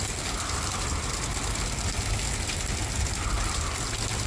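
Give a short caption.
Wind buffeting the microphone with a low, uneven rumble.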